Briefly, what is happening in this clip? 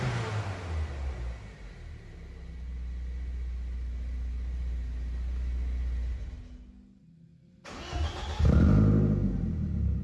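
BMW 318iS E30's four-cylinder engine revved in repeated short blips and settling to idle, through the original rear muffler.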